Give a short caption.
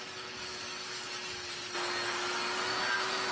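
Angle grinder running, its motor whining steadily.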